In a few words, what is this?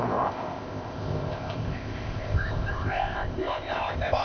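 car engine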